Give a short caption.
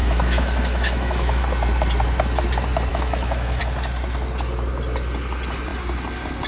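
Diesel engines of heavy earthmoving machines, a Komatsu D31P bulldozer and a dump truck, running with a steady deep rumble.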